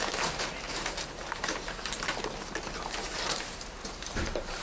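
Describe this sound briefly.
Toothbrush scrubbing teeth close up.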